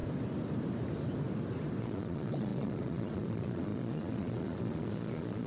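Steady low outdoor rushing noise, even throughout, with no distinct event standing out.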